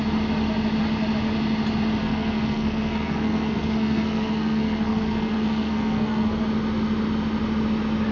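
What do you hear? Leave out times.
Volvo EC360 excavator's diesel engine running steadily at a constant speed, a loud even hum with a strong low tone.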